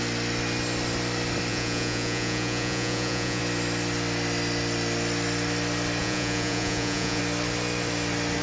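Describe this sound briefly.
Wood-Mizer LT35 band sawmill running under load, its band blade cutting through a pine log over the steady note of the mill's engine.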